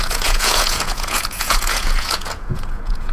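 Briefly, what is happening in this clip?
Crinkly silver wrapping being handled and pulled open by hand.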